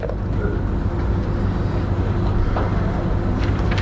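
A steady low hum and rumble, with faint voices near the end.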